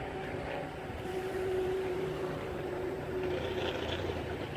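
A steady distant engine drone with a low hum, a little louder from about a second in.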